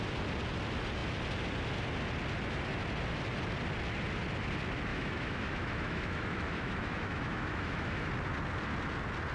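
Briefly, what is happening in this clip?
Steady wind rush over a camera mounted on the outside of a car at highway speed, with road and vehicle noise blended in underneath.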